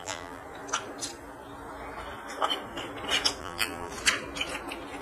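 Eating sounds: a scattered string of short, sharp clicks and smacks, thickest from about two and a half to four and a half seconds in, as rice is mixed by hand on a steel plate and chewed.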